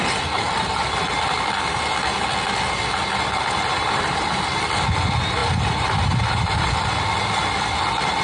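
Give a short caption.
Small engine of a Troy-Bilt riding-mower tractor running steadily at idle.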